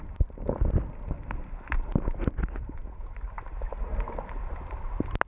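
Muffled underwater sound picked up through a submerged camera: water churning and bubbling, heaviest in the low end, with many irregular clicks and knocks.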